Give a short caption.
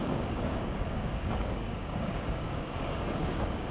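Road vehicle driving along at speed: a steady mix of engine, tyre and wind rumble, heavy in the low end, with no break or lull.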